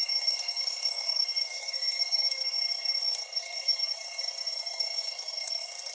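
Mechanical twin-bell alarm clock ringing: one continuous, steady, high-pitched jangle of the hammer striking the bells.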